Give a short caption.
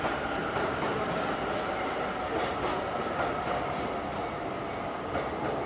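E231 series electric train rolling into a station platform, with wheels running over rail joints and points.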